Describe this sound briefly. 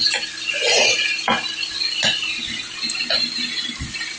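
Spatula stirring chunks of raw lamb and onion in a nonstick wok.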